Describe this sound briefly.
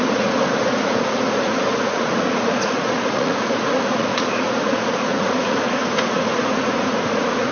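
Swarm of honeybees from an opened colony buzzing as a low, steady, even hum while their brood comb is being cut out and fitted into frames.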